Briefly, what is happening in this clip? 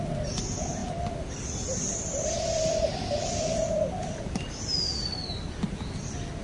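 Birds calling: a low call repeated over and over.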